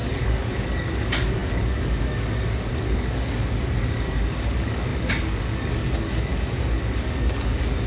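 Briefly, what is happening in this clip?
Steady low rumble of a taftoon bread machine's rotating oven running.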